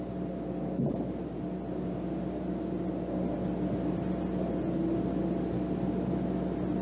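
A steady hum of several fixed tones over a hiss, with a brief short sound about half a second in.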